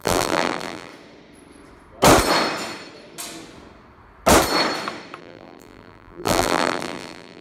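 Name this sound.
pistol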